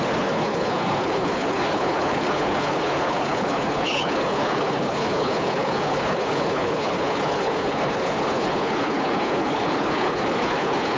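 Small narrow-gauge train running along the track, heard from on board as a steady, loud running noise. There is a brief high squeak about four seconds in.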